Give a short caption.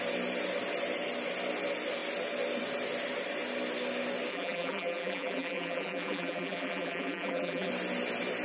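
Steady electric motor hum with a broad hiss, running without a break.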